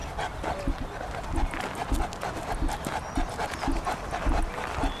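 St Bernard panting quickly and evenly, with footsteps crunching on gravel.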